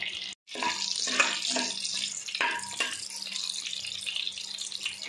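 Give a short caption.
Whole spices and bay leaves sizzling in hot butter and groundnut oil, a steady hiss with many small crackling pops.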